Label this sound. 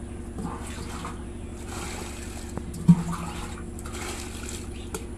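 pouring water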